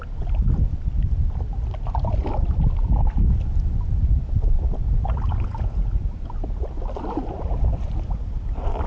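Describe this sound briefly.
Canoe being paddled through shallow marsh water: paddle strokes swishing and dripping, with water gurgling along the hull and light clicks of the paddle against the boat. A low wind rumble on the microphone runs underneath.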